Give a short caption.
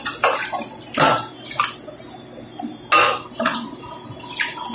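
Wooden spatula stirring pork chunks coated in tomato sauce in a stainless steel pot: wet squelching with irregular knocks of the spatula against the pot.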